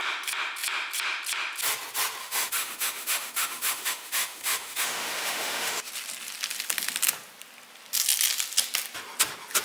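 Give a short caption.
A kitchen knife slicing and chopping vegetables on a wooden cutting board.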